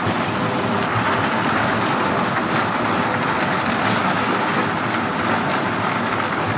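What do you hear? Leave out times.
Log debarking machine running: a load of thin branches tumbling over the rotating toothed rollers in the steel trough, knocking against each other and the metal in a steady, dense clatter as the bark is stripped off, with a faint steady motor hum underneath.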